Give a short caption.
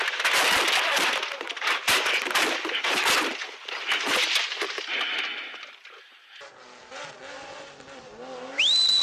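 Rally car crash heard from inside the cabin.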